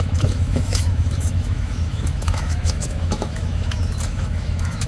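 Eating sounds: chewing and wet mouth clicks of people eating chicken curry and rice by hand, scattered short clicks over a steady low hum.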